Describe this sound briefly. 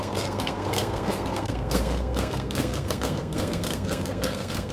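Motorised cat toy, a furry tail poking out of a crinkly plastic snack-bag pouch, jerking about on its own: the plastic crackles and rattles in fast, dense clicks over a faint steady hum.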